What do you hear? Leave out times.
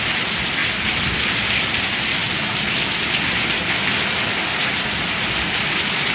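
Heavy rain pouring steadily.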